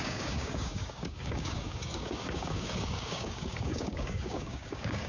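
Old asphalt shingles being torn off a roof: tear-off tools prying and scraping, with many irregular knocks and clatters of loose shingles, over wind noise on the microphone.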